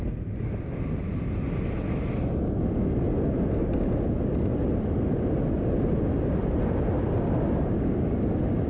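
Heavy wind buffeting on an action camera's microphone from a mountain bike descending a paved road at over 20 mph: a loud, dense, low rush without pitch.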